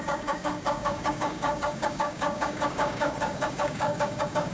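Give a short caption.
Small one-foot gauge 0-4-2 tank steam locomotive working.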